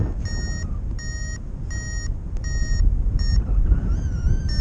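Paragliding variometer beeping: short, evenly spaced beeps about one and a half a second, the tone a vario gives while the glider is climbing. A brief wavering tone sounds about four seconds in, over faint wind noise.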